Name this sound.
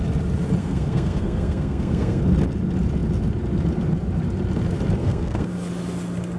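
car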